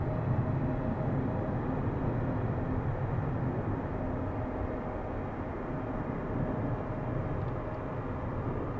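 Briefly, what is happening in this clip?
Airbus A350's Rolls-Royce Trent XWB engines in reverse thrust on the landing rollout.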